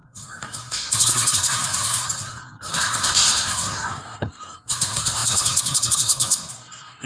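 Paintball markers firing in several long, rapid strings of shots, with a single sharp crack about four and a half seconds in.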